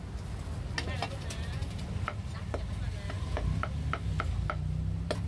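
Cleaver chopping roast duck on a thick round wooden chopping block: about a dozen sharp chops that quicken to about three a second in the middle.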